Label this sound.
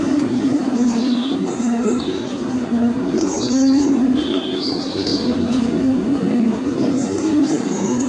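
birds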